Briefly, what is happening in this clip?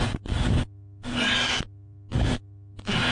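A man's heavy breathing while exercising.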